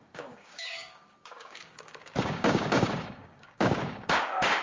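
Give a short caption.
Gunfire.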